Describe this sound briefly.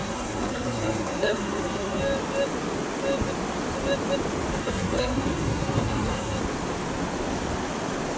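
A river rushing steadily.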